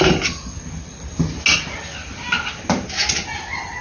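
Hand stirring a thick spiced arrowroot batter in a steel bowl: a few short, soft squelches and scrapes, the first the loudest.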